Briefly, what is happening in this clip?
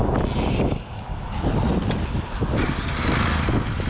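Wind buffeting the microphone.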